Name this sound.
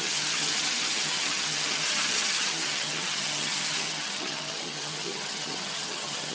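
amusement ride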